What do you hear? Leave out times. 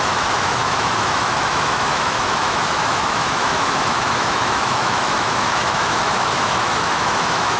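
Water falling steadily down a stepped stone cascade and spilling over a low stone weir: an even, unbroken rush.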